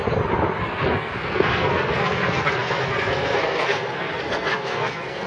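Jet engines of the Red Arrows' BAE Hawk trainers flying in formation overhead: a steady, loud rushing jet noise that turns hissier from about one and a half seconds in.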